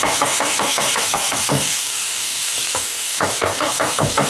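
Chef's knife rapidly chopping red onion fine on a wooden cutting board, about five quick strikes a second, with a pause of a second and a half midway. A steady sizzle of tuna steaks searing in a hot pan runs underneath.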